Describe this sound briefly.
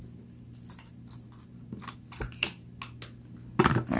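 Paper cover being peeled off the sticky adhesive of a diamond painting canvas and worked loose with tweezers: quiet crinkling, small clicks and tearing sounds.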